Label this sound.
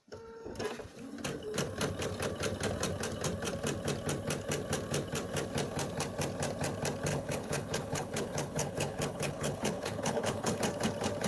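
embroidery machine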